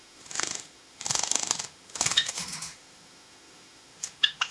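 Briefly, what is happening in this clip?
A sakura Java sparrow bathing in a shallow dish of water.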